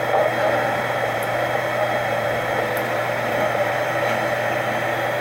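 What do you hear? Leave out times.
Steady low hiss and hum from an audio recording being played back.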